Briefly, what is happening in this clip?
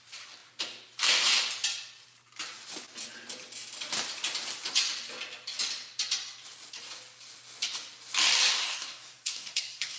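Metal clinking and rattling from a steel shipping crate being unbolted, with several short runs of a cordless drill backing out the crate bolts.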